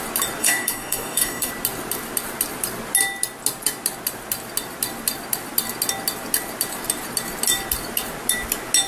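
A metal spoon beating curd in a glass bowl, clinking against the glass about two to three times a second, each clink ringing briefly.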